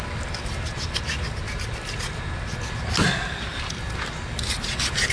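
Knife slicing and scraping under an alligator's hide while skinning the tail: a run of short rasping scrapes, with one sharp click about three seconds in.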